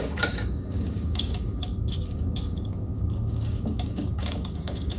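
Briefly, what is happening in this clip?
Hands working an electric scooter's knobby tyre on its bolted aluminium hub-motor rim: scattered metallic clinks and knocks.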